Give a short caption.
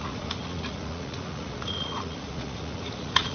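Scattered small clicks and light metallic taps of a precision screwdriver working the screws of a MacBook Pro's AirPort Wi-Fi card, over a steady low hum.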